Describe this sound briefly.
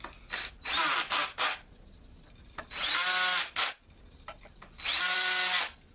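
Cordless drill driving screws into plywood.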